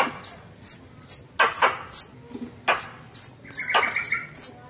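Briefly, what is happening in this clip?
Caged tree squirrels chattering.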